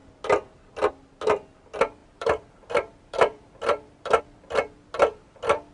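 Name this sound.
ticking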